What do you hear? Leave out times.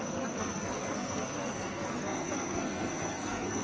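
CY70-II twin-screw puffed-snack extrusion line running: a steady mechanical din of motors and conveyors, with a thin high whine over it.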